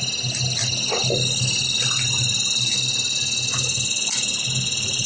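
Several light clicks and taps from an LCD monitor's controller board and flat ribbon cable being handled and moved on the panel, over a steady high-pitched whine and a faint low hum.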